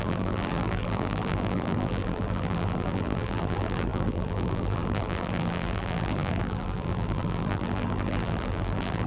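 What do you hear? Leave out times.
Loud, steady wind rush on the microphone of a Honda CB500X motorcycle under way, with its parallel-twin engine running underneath.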